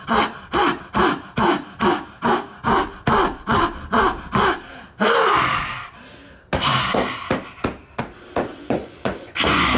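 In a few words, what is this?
breathing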